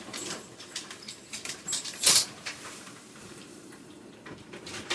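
Dogs' claws clicking and pattering on a hard floor, with one louder brief scrape about two seconds in.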